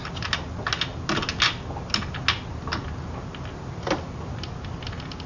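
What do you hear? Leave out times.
Irregular light clicks and taps of a screw and screwdriver bit against the printer's metal and plastic frame while a screw is worked into place by feel.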